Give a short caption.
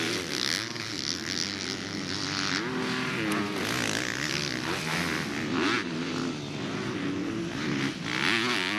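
Several motocross dirt bikes riding hard on a track. Their engine notes overlap and keep rising and falling as the riders open the throttle, shift and back off.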